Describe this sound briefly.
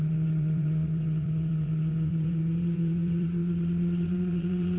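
Motorcycle engine running under way on the road, its pitch rising and falling gently with the throttle.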